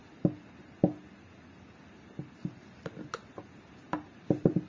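Radiator cap and cap pressure tester being handled as the old cap is fitted for testing: about a dozen irregular sharp clicks and knocks, the two loudest about half a second and a second in, a quick cluster near the end. A steady hiss of heavy rain underneath.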